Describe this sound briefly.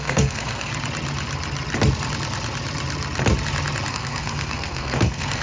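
Model hit-and-miss gas engine running under its governor.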